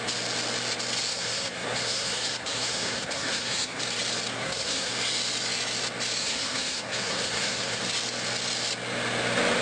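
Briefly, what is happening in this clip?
Aerosol can of enamel primer spraying, a steady hiss with a few brief breaks as the nozzle is let off, over a steady low hum from the spray hood's exhaust fan.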